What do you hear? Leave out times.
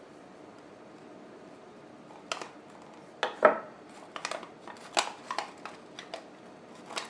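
Salt dough being worked and trimmed on a small pie tin on a wooden cutting board.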